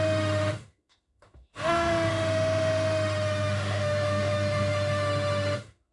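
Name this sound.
immersion blender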